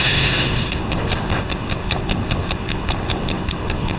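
A brief hiss, then light, regular ticking at about five ticks a second: a clock-like ticking effect in a TV commercial's soundtrack.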